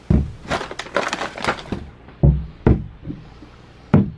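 Grocery items being set down on a checkout counter: four hard knocks, with a run of lighter clatter in between about a second in.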